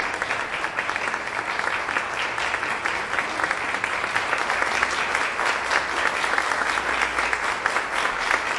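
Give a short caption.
Audience applauding.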